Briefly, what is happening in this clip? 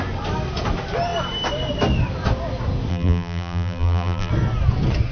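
Spinning balloon-gondola amusement ride running.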